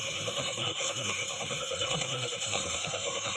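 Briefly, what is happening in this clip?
Small air compressor running steadily with a hum, while a paint spray gun hisses.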